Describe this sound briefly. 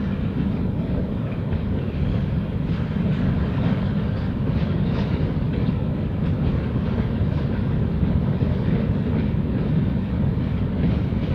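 Railroad tank cars rolling past on the track, wheels clicking over the rail joints over a steady low rumble.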